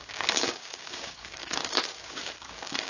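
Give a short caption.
Glue-based slime being squeezed and pressed by hand, making dense crackling and crinkling sounds, with short pauses between the harder presses.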